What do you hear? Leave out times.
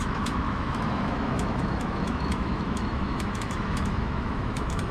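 Steady rushing ride noise on a fat-tire e-bike among road traffic, wind over the microphone and tyre hum, with many short sharp ticks scattered throughout.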